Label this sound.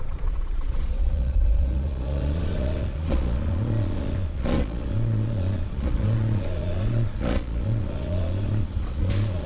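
truck engine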